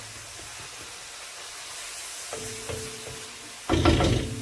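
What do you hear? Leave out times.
Onion and tomato sizzling faintly in a hot cast-iron pan as a wooden spoon stirs, scrapes and clicks against the pan.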